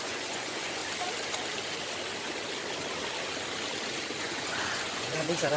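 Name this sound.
spring water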